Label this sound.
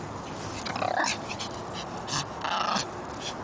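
dog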